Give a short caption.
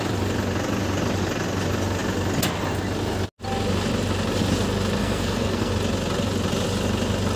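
Mahindra 575 DI tractor's four-cylinder diesel engine running steadily, heard from the driver's seat close to its upright exhaust.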